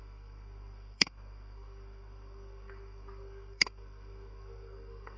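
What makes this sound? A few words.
computer mouse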